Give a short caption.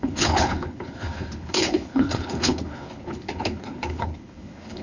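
Ratchet tie-down strap buckles being cranked by hand, the pawl clicking irregularly over the ratchet teeth as the straps are tightened.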